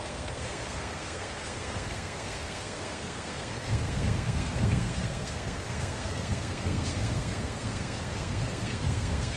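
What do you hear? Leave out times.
Steady rain falling on a tin roof.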